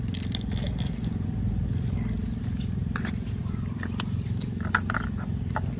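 Black stray cat eating dry kibble, with small irregular crunches as it bites the pellets, over a steady low purr.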